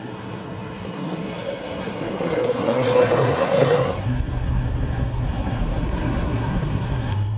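Turbo-diesel race truck engines at racing speed, cut between several shots: an engine note climbing as a truck accelerates, then a deeper, steadier engine drone from about halfway through.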